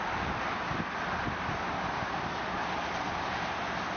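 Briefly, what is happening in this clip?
Steady distant roar of jet engines across the airfield, with wind buffeting the microphone underneath.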